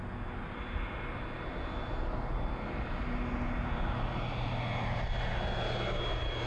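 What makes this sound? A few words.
airplane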